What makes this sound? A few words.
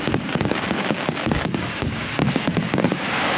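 fireworks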